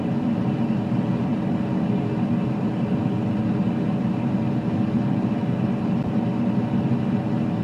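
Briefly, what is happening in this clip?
Basket air fryer running at 390 °F: a steady whir from its fan with a constant hum from the motor.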